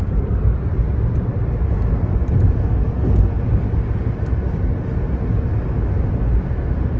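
Steady low rumble inside a car cabin at motorway speed: tyres on the road surface and the engine running at cruise.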